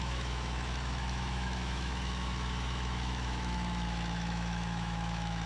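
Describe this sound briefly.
Sonalika DI-35 tractor's three-cylinder diesel engine running steadily under load, hauling a heavily loaded sand trolley over soft ground.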